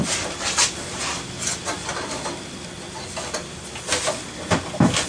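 Scattered light clicks and knocks of a metal desktop PC case being handled on a worktop, with a sharper knock about five seconds in.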